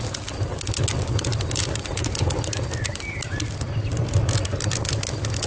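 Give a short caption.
Fire crackling: many irregular sharp pops and snaps over a low steady rumble.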